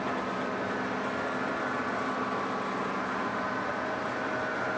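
TOS SU125 heavy engine lathe running with its power compound feeding at a fairly slow speed: a steady mechanical hum with several held tones, and a higher tone joining about four seconds in.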